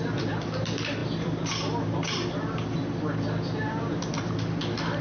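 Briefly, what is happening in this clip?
Computer keyboard typing.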